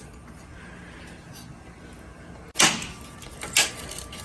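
Two sharp snaps about a second apart, more than halfway in, as a plastic trim removal tool pries at a chrome Chevrolet bowtie grille emblem that is still clipped in place.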